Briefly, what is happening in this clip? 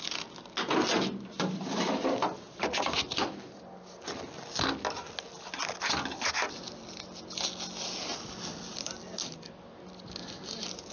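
Old foam filler being dug and scraped out of a rusted window sill cavity with a utility knife and a screwdriver: irregular crunching, tearing and scraping, with a few sharp clicks of the tools against the metal.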